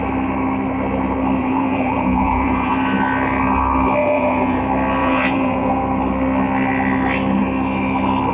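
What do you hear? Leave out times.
Wood planing machines running.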